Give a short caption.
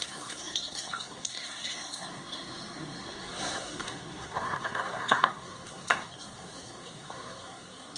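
Gloved hand sloshing and rummaging in a bucket of paint-stripping solution, fishing out soaked miniatures.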